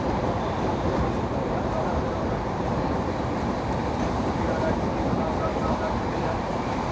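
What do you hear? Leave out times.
LHB passenger coach running at speed, heard from an open window.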